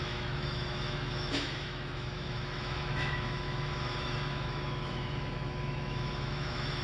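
Steady mechanical drone of a Wexxar BEL 290H packaging machine running, with two light clicks a couple of seconds apart; the sound cuts out briefly at the very end.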